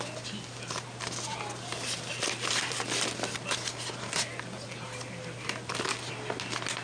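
Taped paper tube being handled: paper and tape rustling and crinkling, with scattered taps and clicks, the sharpest about two seconds in, over a low steady hum.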